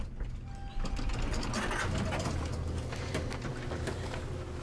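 Passenger lift running and its sliding doors opening: a steady low mechanical hum with clicks and a rattle about two seconds in.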